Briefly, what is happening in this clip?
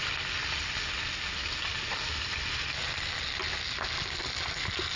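Food sizzling in a small frying pan over a campfire, a steady hiss with scattered sharp crackles and pops from the burning wood.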